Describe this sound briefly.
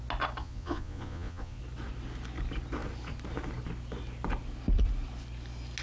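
Ratchet wrench with a socket driving a screw into a wooden workbench.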